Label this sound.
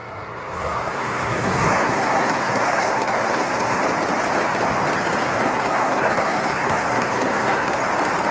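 train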